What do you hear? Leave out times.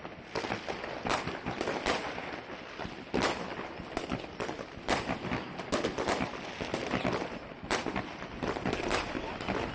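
Aerial fireworks going off in rapid succession.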